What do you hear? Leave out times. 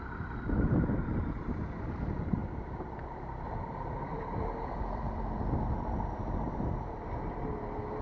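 A vehicle engine running.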